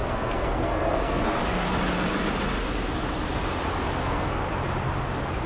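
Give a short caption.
City street noise heard from a moving bicycle: motor traffic and a steady low rumble of road and air noise.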